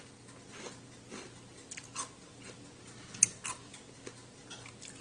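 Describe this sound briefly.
Crunchy Reese's Puffs cereal being chewed, with scattered short crunches and mouth clicks.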